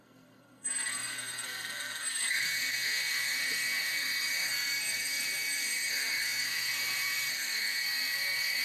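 Blade mSR micro RC helicopter's electric motor and rotor gearing starting up about a second in with a high whine. The whine climbs in pitch a moment later as the rotor spins up, then holds steady.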